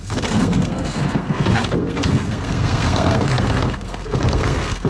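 Footsteps crunching on packed snow and handling noise as the camera is carried around a parked snowmobile, with irregular scuffs and clicks over a low steady hum.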